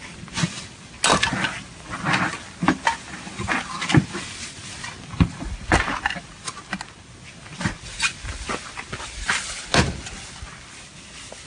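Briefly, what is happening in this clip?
Firewood being split into kindling by hand: irregular sharp wooden knocks and cracks, with softer rustling of the wood pieces between.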